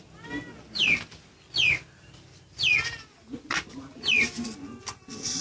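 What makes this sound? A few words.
cat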